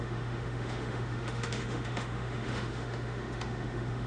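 Steady low hum of glass-door refrigerated display freezers running, with a few faint clicks.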